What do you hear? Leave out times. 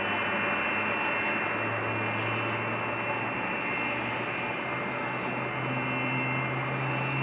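Jet airliner engines at taxi power.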